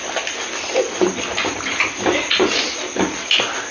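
Several people eating by hand: chewing and lip-smacking, with small irregular clicks from fingers tearing roti and touching steel plates, a few per second.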